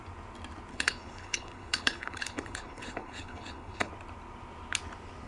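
Precision screwdriver driving a tiny screw into a plastic remote control's back housing: irregular small clicks and ticks of the metal bit and the plastic case, a few sharper ones in the middle.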